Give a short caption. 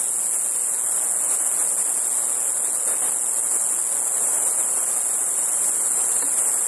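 Steady, high-pitched chorus of rainforest insects, unbroken throughout, over a soft rushing noise.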